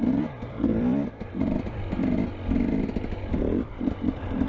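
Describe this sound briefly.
Dirt bike engine running at steady revs.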